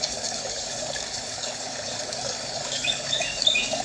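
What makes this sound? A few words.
birds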